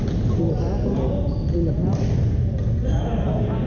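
Busy sports-hall din: many voices chattering and echoing in a large room, with a few sharp knocks from badminton rackets striking shuttlecocks, the clearest right at the start and about two seconds in.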